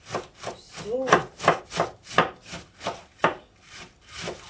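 Kitchen knife shredding a half head of white cabbage on a cutting board: quick, even cuts, about three a second, each one ending in a knock on the board.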